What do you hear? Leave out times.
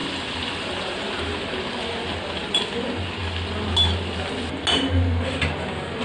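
Fuchka puris sizzling as they fry in shallow oil in a steel kadai. A perforated steel spoon scrapes and clinks against the pan while turning them.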